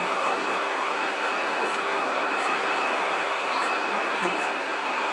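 Steady bush ambience: an even hiss with a constant high insect drone, faint short high chirps scattered throughout, and flies buzzing briefly past, once near the start and again about two-thirds of the way in.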